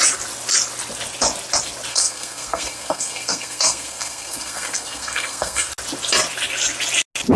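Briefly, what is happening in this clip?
Wooden spoon scraping and knocking against a non-stick pan as thick coconut cream boils down into latik.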